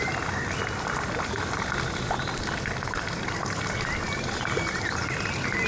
Bayreuth, Deutschland, Eremitage - Eremitage
Little fountain at the "Erimitage Kanalgarten"